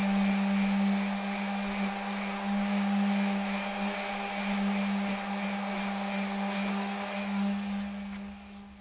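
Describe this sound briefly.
Electric palm sander running steadily against a wooden recurve bow limb, stripping off the old clear-coat and glass finish.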